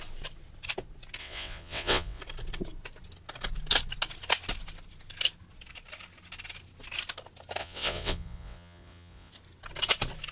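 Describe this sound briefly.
Hands assembling a 3D-printed plastic blast gate: irregular clicks, taps and light rattles of steel bolts and washers against the plastic body pieces as the bolts are pushed through the holes.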